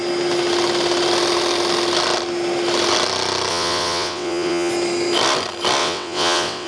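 SDS hammer drill boring into brick in two spells, the first about two and a half seconds long and the second about a second and a half, over the steady hum of a vacuum held at the hole to catch the dust. A few knocks follow near the end.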